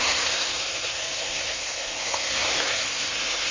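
Halved cherry tomatoes sizzling in hot olive oil, a steady loud hiss that starts as they hit the pan and eases only slightly.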